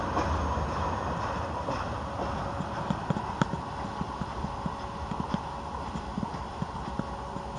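Freight cars rolling slowly past, their wheels clicking irregularly over rail joints above a low rumble that slowly fades.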